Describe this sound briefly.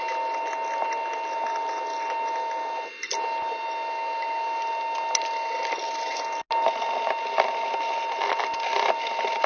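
Small clicks, taps and rattles of copper and brass pipe fittings being handled, taped and threaded together, over a steady high hum.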